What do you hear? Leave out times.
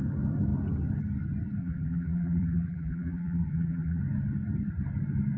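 Road and engine noise inside a moving Hyundai Staria van's cabin.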